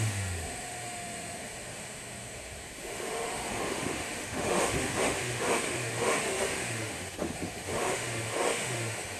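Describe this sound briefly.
Subaru Outback engine idling and being revved while Sea Foam engine cleaner burns off through the exhaust.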